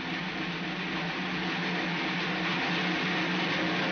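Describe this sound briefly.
Old film soundtrack.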